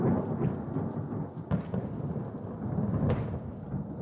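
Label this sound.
thunder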